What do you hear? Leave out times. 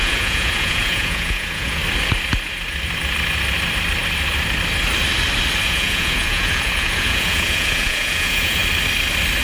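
Helicopter engine and rotor running steadily, a loud even noise with a low hum.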